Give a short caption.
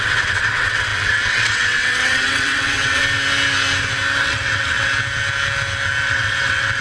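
A 1981 Arctic Cat El Tigre 6000 snowmobile's 500cc two-stroke engine running hard under way.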